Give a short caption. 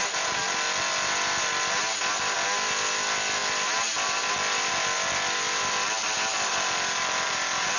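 Two-stroke petrol chainsaw running at high revs while cutting into a log, its pitch dipping and recovering again and again as the chain bites into the wood.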